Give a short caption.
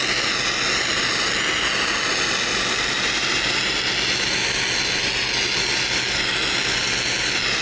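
A pressure washer wand blasts a high-pressure water jet across exposed-aggregate concrete, a loud steady hiss over the steady hum of the pressure washer's motor.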